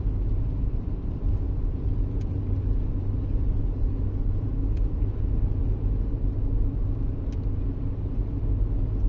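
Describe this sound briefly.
Steady running noise of a car heard from inside the cabin while driving on a wet highway: a low rumble of engine and tyres that holds steady throughout.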